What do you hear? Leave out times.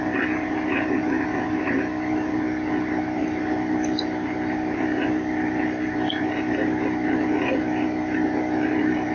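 Steady electrical hum and hiss of background noise, with a few faint ticks.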